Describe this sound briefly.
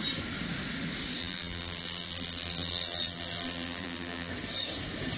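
A mainline passenger train behind an electric locomotive rolls past.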